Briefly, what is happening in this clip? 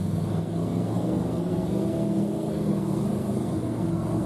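Engines of several lifted mega trucks and side-by-sides running together as they drive through muddy water holes, the pitch rising and falling as they are throttled.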